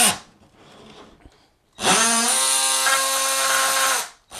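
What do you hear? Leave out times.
Ryobi oscillating multi-tool cutting through a surge protector's plastic housing: a steady, high-pitched buzz whose pitch wavers slightly as the blade bites.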